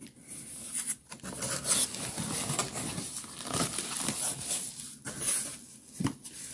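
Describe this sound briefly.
Hands pulling open the flaps of a cardboard shipping box: irregular scraping and rustling of cardboard and tearing packing tape.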